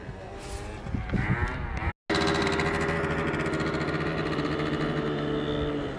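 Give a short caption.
Tuned scooter engine revving hard during skids and circles on loose dust.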